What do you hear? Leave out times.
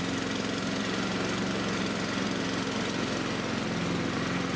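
Honda Izy petrol lawnmower's single-cylinder four-stroke engine running steadily at one even speed; it runs, though not perfectly.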